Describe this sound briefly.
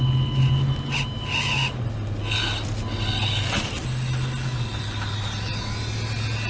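Axial SCX24 micro crawler's small electric motor and gears whining, with a high whine that wavers in pitch over a steady low hum.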